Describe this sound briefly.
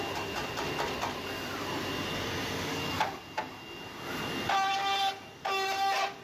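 CNC 5-axis carving and sawing machine's spindle cutting a plastic suitcase shell.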